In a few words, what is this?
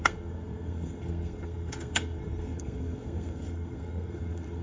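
socket wrench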